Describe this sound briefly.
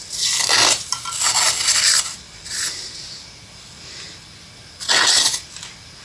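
Scissors cutting into a rubber balloon.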